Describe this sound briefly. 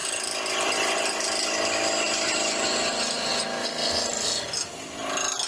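Spindle gouge cutting a spinning pine spindle on a wood lathe, riding the bevel on the rough wood: a loud, continuous shaving noise in passes.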